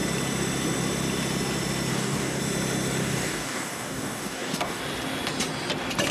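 Automatic coil-winding machine winding copper wire onto an electric motor stator: its motor whine rises as it starts, runs steadily for about three and a half seconds, then winds down. A few sharp mechanical clicks follow.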